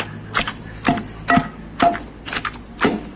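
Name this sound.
mortar and pestle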